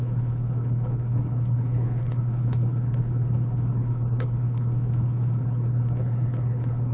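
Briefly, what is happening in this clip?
Scattered small, irregular clicks of a hook pick working the pins of a five-pin Vachette euro cylinder during single-pin picking, over a steady low hum.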